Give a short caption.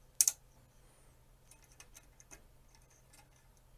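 Clicks from the front-panel switches and knobs of a Trio CS-1566A analog oscilloscope being set.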